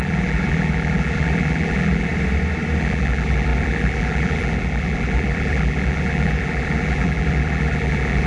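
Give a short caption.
Piper PA-28 Cherokee's four-cylinder Lycoming engine and propeller in cruise flight, a steady drone heard inside the cabin, holding one even pitch throughout.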